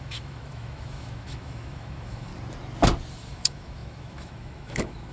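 An SUV's door shut with one solid thud about halfway through, with a lighter click near the end, over a steady low hum.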